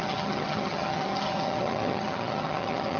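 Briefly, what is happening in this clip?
Steady hum of a motor with the hiss and spatter of a water spray gun, as a freshly hydro-chrome-coated statue is rinsed down during the spray-chrome process.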